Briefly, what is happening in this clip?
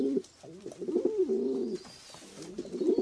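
Low cooing bird calls in three runs of wavering, rising-and-falling notes.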